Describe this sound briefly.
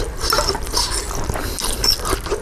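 Close-miked eating of spicy noodles with butter garlic prawns.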